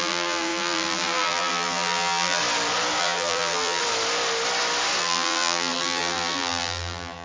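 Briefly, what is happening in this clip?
Pro stock four-wheel-drive pulling truck's engine running hard at high revs under load while it drags the sled.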